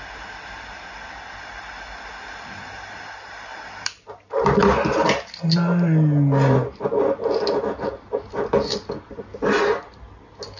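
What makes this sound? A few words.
torch lighter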